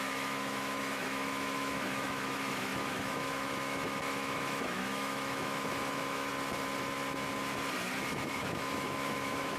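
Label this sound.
boat engine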